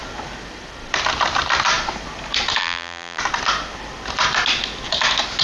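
Computer keyboard typing: short runs of keystrokes in about five groups separated by brief pauses.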